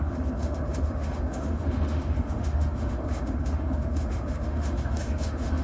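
Fingernails scratching and picking at a flaky scalp through the hair: a quick, irregular run of crisp little scratches over a low steady hum.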